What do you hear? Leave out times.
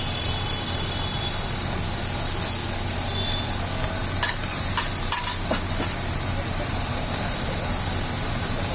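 Steady hiss of a street food stall.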